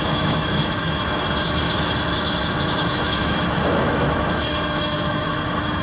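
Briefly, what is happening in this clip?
CNC shoe-mold router's spindle running while its cutter engraves a clamped metal block: a steady whine over the grating of the cut.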